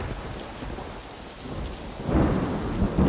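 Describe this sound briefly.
Heavy rain falling steadily.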